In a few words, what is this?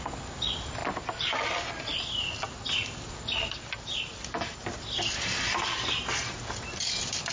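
chirping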